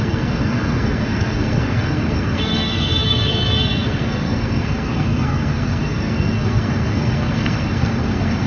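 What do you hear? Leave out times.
Steady low background rumble.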